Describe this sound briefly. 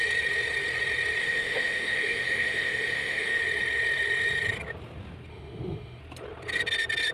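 Worn motorcycle rear brake drum being machined on a metal lathe: metal rubbing on the spinning drum gives a high-pitched squeal.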